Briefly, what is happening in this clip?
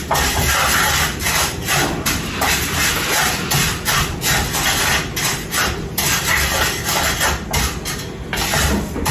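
Wooden spatula stirring dry rice grains as they toast in a frying pan, an irregular run of scraping and small clicks; the rice is nearly golden.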